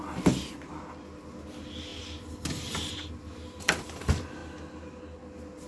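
Handling clatter of a steel bowl: a sharp knock about half a second in, a softer rattle near the middle and two more knocks a little later, over a steady low hum.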